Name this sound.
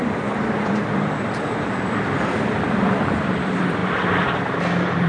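traffic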